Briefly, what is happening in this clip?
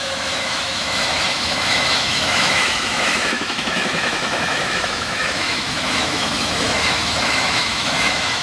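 A long freight train of container wagons passing at speed.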